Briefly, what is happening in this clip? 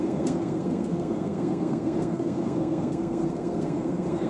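Steady cabin noise of a Boeing 737-800 in flight, heard inside the cabin: an even rush of engine and airflow.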